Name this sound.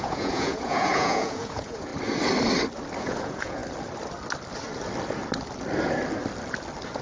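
breathing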